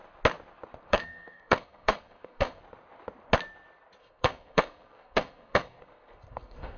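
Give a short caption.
Rapid gunfire: about fifteen single shots in quick strings with short pauses between them. After two of the shots comes a brief ringing tone.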